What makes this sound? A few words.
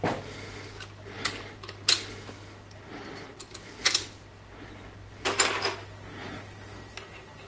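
metal parts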